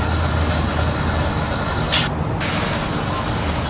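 Steady low engine-like rumble in the background, with a brief hissing rustle about two seconds in.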